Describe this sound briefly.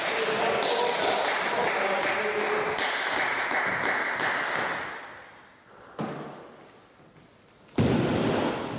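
Table tennis ball clicking off the table and rackets in quick succession during rallies, echoing in a large hall, with people's voices around.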